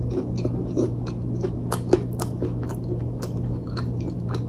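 A person chewing a mouthful of food up close, with soft wet smacks and clicks at irregular intervals. A faint steady low hum runs underneath.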